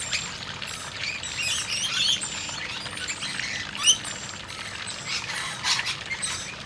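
Rainbow lorikeets calling in a feeding flock: a busy run of short, high chirps that rise and fall, with one louder, sharp call a little past halfway.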